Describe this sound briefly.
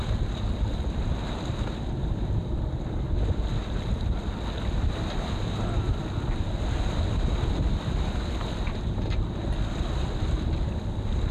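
Wind buffeting the microphone over water rushing and splashing along the hull of a sailing sloop under way, a steady noise heaviest in the low end.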